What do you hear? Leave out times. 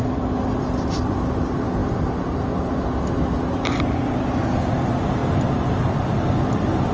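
Steady road and engine drone heard inside a moving vehicle's cabin on a highway.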